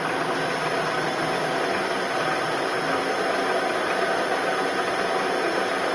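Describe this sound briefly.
An end mill taking light cuts in aluminum on a vertical milling machine: the spindle runs steadily under the hiss of the cut.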